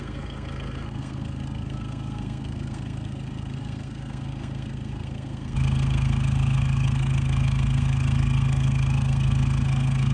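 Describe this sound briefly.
Toyota Innova's 2.5-litre four-cylinder turbodiesel, fitted with an open air filter, idling steadily just after starting. It is heard first at the open engine bay.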